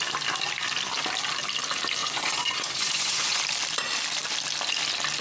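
Breaded salmon pieces deep-frying in hot oil in an electric deep fryer's wire basket: a steady crackling sizzle that starts as the basket goes back into the oil, with one sharp click about four seconds in.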